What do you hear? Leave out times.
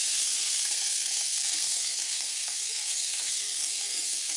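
Ginger-garlic paste sizzling loudly in hot oil in a kadai as it is stirred with a spatula.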